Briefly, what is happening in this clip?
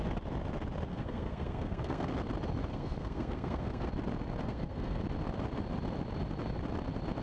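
BMW K75 inline three-cylinder motorcycle engine idling steadily.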